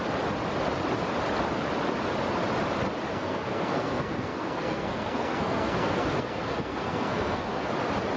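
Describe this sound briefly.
White-water river rapids rushing steadily over and around boulders.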